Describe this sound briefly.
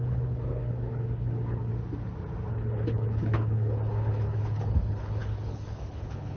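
Steady low mechanical hum.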